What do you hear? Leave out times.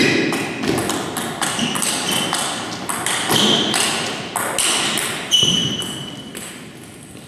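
Table tennis rally.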